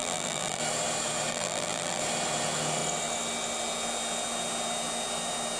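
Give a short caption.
X2 mini mill with a scratch-built servo-driven 4th axis turning an aluminum part with a carbide insert.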